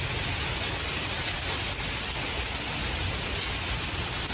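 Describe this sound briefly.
Heavy rain pouring steadily.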